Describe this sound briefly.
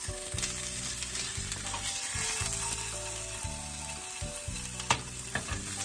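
Salt-koji-marinated chicken thigh pieces sizzling in olive oil in a ceramic nonstick frying pan as they are stirred and turned with a silicone spatula, with a few sharp knocks along the way.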